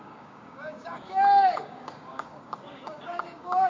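Cricketers' shouted calls across the field while the batsmen run between the wickets. A long held call comes about one and a half seconds in and a shorter one near the end, with a string of sharp clicks, about three a second, in between.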